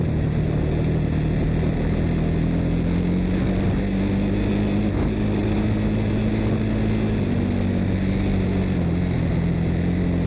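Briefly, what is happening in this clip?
Suzuki LTZ400 QuadSport ATV's single-cylinder four-stroke engine running loud on the trail.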